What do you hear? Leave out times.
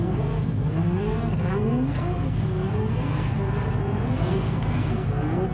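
Drift car's engine revving hard in long rising and falling sweeps.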